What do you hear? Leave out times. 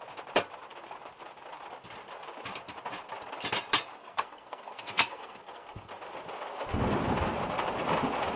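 Rain pattering on a VW Beetle's metal roof and windows, with scattered sharp clicks and knocks, a few loud ones shortly before the stove lights.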